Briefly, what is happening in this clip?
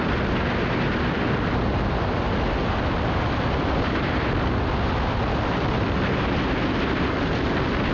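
Kawasaki Z250's parallel-twin engine running steadily at cruising speed, its note buried under heavy wind rush on the microphone.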